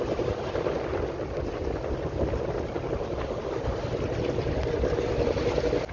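Sailboat's inboard engine running steadily under way, a constant drone with wind rumbling on the microphone. The drone drops away abruptly about six seconds in.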